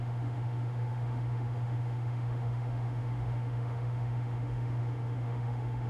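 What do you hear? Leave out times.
Electrolux LFE10 front-load washing machine draining, its drain pump running with a steady hum.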